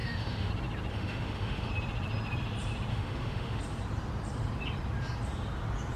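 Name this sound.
bird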